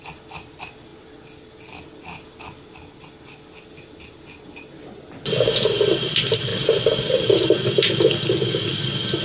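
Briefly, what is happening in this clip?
Kitchen knife scraping the scales off a horse mackerel on a wooden cutting board: faint, short scrapes in clusters.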